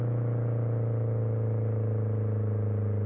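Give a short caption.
Exhaust of a turbocharged K20 four-cylinder in an Acura RSX Type S, heard right at the tailpipe while driving: a loud, steady exhaust note.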